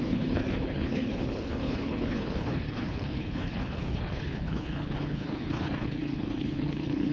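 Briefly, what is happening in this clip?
Beta 500 RR-S dual-sport motorcycle's single-cylinder four-stroke engine running at a steady trail-riding pace.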